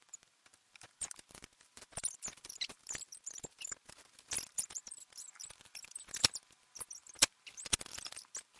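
Small plastic Sluban building-block parts clicking: tiny pieces being popped off their plastic sprues and set down on the table, an irregular run of light clicks with a couple of louder ones past the middle.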